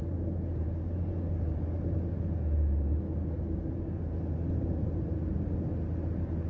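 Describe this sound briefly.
Steady low rumble of road and engine noise inside a car cabin cruising at highway speed, with a few brief low swells.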